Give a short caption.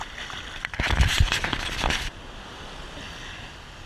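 Choppy lake water sloshing and splashing around a camera held at the surface, with wind.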